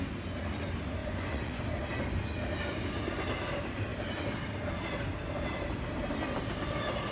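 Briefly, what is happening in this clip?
A mixed freight train's cars (double-stack container cars, autoracks and boxcars) rolling steadily past: continuous wheel-on-rail noise at an even, loud level.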